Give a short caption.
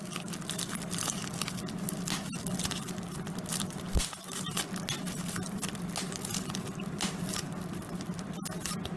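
Plastic bubble wrap squeezed and twisted by hand, crinkling throughout, with about a dozen sharp pops of bursting bubbles at irregular intervals.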